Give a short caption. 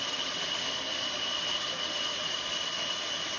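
Sawmill band saw running steadily as it rips a long slab of banyan wood, with a constant high whine over the cutting noise.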